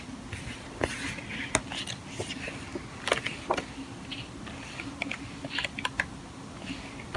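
Pages of a paper workbook being turned and handled: a run of faint paper rustles and crisp little clicks at irregular moments.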